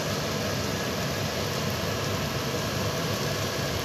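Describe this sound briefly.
Chicken skewers sizzling on an electric grill plate: a steady hiss over a constant motor-like hum.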